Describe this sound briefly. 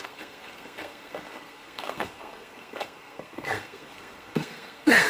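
Kitten scrabbling and clawing on a leather office chair: scattered scratching and rubbing.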